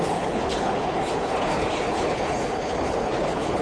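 Steady rumbling noise of a train running in the underground station tunnel, with a few faint clicks.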